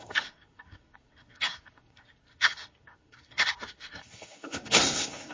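Handling noise from taking the side wing off a steel ATV snow plow with a cordless drill: scattered short metallic clicks and clinks of the tool against the bolts. A brief, louder rustling burst comes about four and a half seconds in.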